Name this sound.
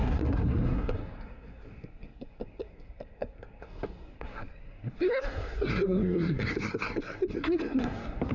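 bicycle tyres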